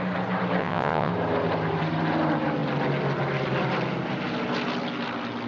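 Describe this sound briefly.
Two Supermarine Spitfire Mk.IXs' Rolls-Royce Merlin V12 piston engines running as the pair flies past in formation.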